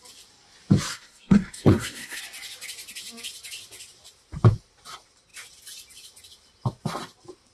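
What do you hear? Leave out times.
Hands working bread dough on a floured cloth: quiet rubbing as dough balls are rounded between the palms, with a few soft dull pats of dough set down on the cloth.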